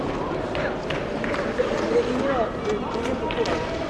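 Inline roller hockey play: sticks clacking sharply against the ball and rink floor at scattered moments over the rolling of skate wheels, with voices calling out.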